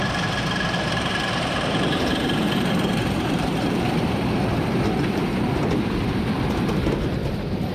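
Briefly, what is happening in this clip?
A tractor pulling a corn picker through standing corn, its engine running steadily under load, with mechanical clatter.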